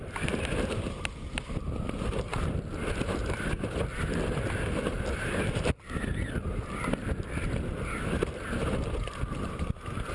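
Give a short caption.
Wind buffeting the microphone of a camera drone in flight, a heavy rumbling rush, with the wavering whine of the drone's propeller motors running through it.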